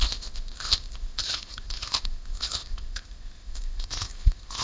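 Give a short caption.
Eastern lubber grasshopper chewing the edge of a leaf, its mandibles working side to side to cut off pieces.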